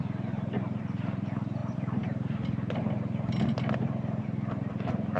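Petrol engine of a petrol-hydraulic miniature railway locomotive running steadily while under way, with scattered light clicks and knocks from the wheels on the 7¼-inch gauge track.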